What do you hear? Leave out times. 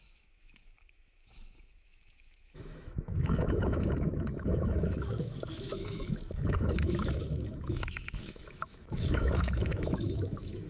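Underwater sound of a scuba diver breathing through a regulator.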